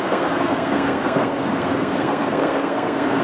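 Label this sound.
boat wind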